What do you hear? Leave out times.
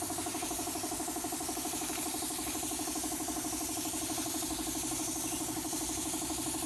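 Air compressor running steadily, feeding a siphon-cup spray gun whose air hiss sits on top of it as a finish coat is sprayed onto wood.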